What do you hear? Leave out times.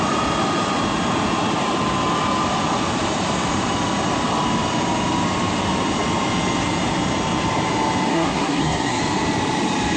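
Boeing 777-300's twin jet engines running at low power: a steady loud rush with a whine that slowly falls in pitch.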